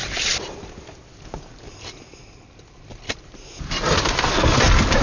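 Handling noise of a person moving about with fishing gear: a soft rustle at the start, a few faint clicks, then a louder stretch of rustling, clicks and knocks over the last two seconds.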